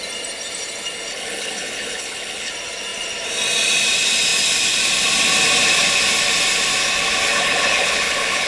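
Wind sound, a steady rushing hiss with faint held tones beneath it, that swells louder and brighter about three and a half seconds in.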